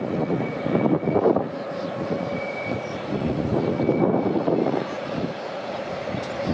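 Two TasRail TR-class diesel-electric locomotives hauling a container train, heard from afar as a steady engine drone with a faint, thin whine above it.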